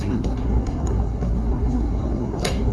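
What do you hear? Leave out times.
A few short, sharp clicks and taps of AR-15 buffer tube and mounting parts being handled and fitted together, over a steady low hum.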